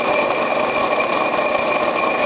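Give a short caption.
Small milling machine's spindle starting suddenly and running steadily with a whine, while a single-point bit in a fly-cutter holder bores out a drilled hole in a metal part.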